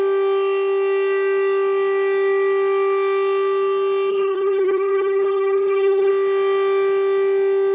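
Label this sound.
civil defense siren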